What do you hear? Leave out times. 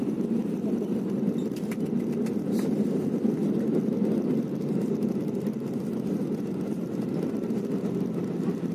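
Cabin noise of an Airbus A319 airliner landing.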